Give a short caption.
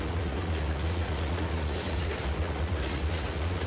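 Loaded covered hopper cars of a freight train rolling steadily past, with a continuous heavy rumble of steel wheels on rail and a deep low drone. Brief high wheel squeals break through now and then.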